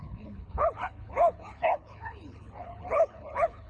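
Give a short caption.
Dog barking.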